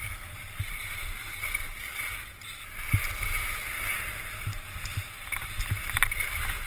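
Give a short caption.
Skis scraping and hissing over packed snow on a downhill run, with wind buffeting the camera microphone.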